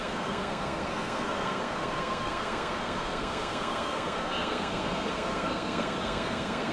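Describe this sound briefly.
Airliner jet engines heard from a distance.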